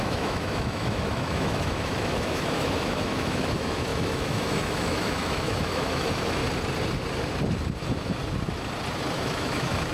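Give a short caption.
Diesel engine of a Unimog snow-plow truck running steadily as the truck drives slowly, pushing snow with its front plow blade.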